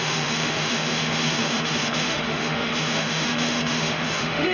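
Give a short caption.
Iwata airbrush spraying pearl silver paint: a steady hiss of air.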